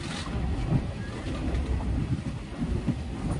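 Wind buffeting the microphone at the open doorway of a moving passenger train, an uneven low rumble mixed with the running noise of the coaches on the track.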